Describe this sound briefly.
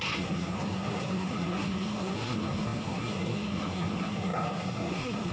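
Steady mechanical hum of constant pitch. Over it come a few light clicks and knocks of the steel ladle against the large kadhai as the curry is stirred.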